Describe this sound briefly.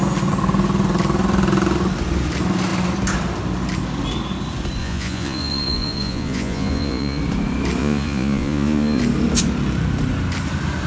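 Passing road traffic: vehicle engines running in a steady rumble.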